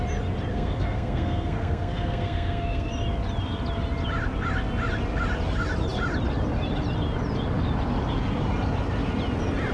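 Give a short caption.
Birds calling in repeated bursts of quick notes, several times over, against a steady outdoor background with a faint hum that slowly falls in pitch.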